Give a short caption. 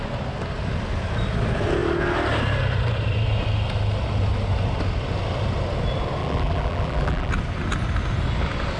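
Street traffic: passing cars over a steady low rumble, with a few short clicks.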